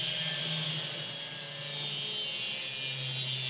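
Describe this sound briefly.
Angle grinder with a thin cutoff wheel cutting through 1/8-inch steel square tube: a continuous high-pitched grinding screech.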